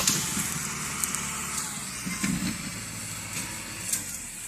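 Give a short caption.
Tractor diesel engine running steadily with a heavy sugarcane trailer hitched behind.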